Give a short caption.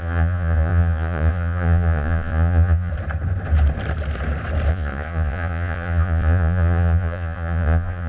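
Strong wind buffeting a deck-mounted camera's microphone and water rushing and splashing along a Laser dinghy's hull as it planes downwind in 22–29 knot winds. The noise is loud and steady, with irregular surges and slaps of spray.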